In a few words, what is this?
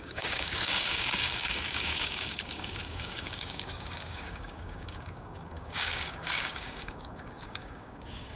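rustling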